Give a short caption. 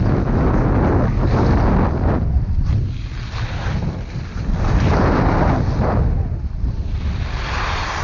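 Wind rumbling on the microphone of a skier going downhill.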